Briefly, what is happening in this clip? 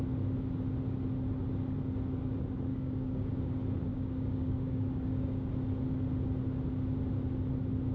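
Interior sound of a Mercedes-Benz E 300 estate (S213) with its turbocharged four-cylinder, cruising at about 185–190 km/h: steady engine drone under tyre and wind noise.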